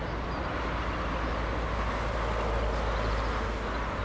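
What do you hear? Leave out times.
Airbus A350-900's two Rolls-Royce Trent XWB turbofans spooling up to takeoff thrust.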